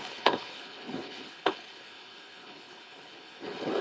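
Two sharp computer mouse clicks a little over a second apart, over quiet room tone, with a soft sound near the end.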